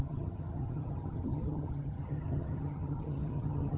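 Steady low rumble of a moving car, road and engine noise, heard from inside the cabin.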